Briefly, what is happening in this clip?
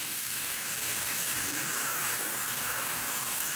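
Spaghetti squash and vegetables sizzling with a steady hiss in an electric skillet as they are stirred with a silicone spatula.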